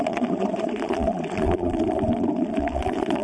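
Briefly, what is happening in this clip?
Underwater sound picked up through an action camera's waterproof housing on a snorkel swim: a steady muffled water rush with fine crackle and irregular low thumps.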